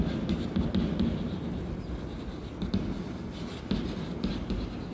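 Chalk writing on a chalkboard: irregular short taps and scratches as words are written out.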